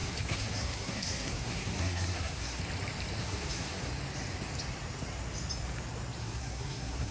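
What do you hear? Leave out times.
Steady running and splashing water.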